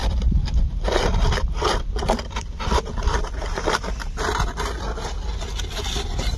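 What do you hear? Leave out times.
A cat eating: a run of quick, irregular scraping and crunching clicks from its chewing.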